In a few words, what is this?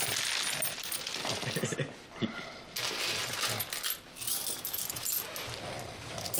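coins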